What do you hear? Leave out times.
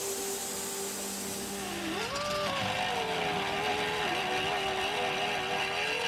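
Die grinder with a small burr deburring the cut edges of holes in a steel bracket.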